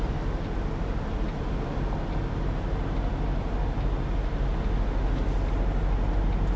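Semi-truck's diesel engine running steadily at low idle, heard from inside the cab while the tractor-trailer creeps backward into a loading dock.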